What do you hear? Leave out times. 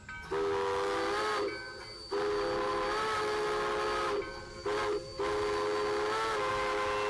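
Steam locomotive's chime whistle sounding four blasts, long, long, short, long, the standard grade-crossing signal, each blast a chord of several notes.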